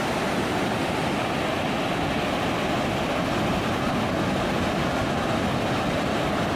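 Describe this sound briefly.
Ocean surf breaking on a sandy beach.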